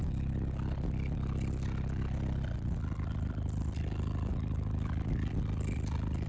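Twelve Sundown SA 15-inch subwoofers in a fourth-order clamshell box play deep bass notes at very high volume inside the vehicle. The notes shift in pitch about two and a half seconds in.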